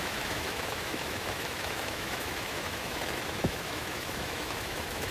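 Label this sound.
rain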